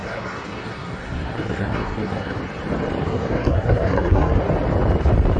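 Jet airliner engines rumbling, growing louder about halfway through.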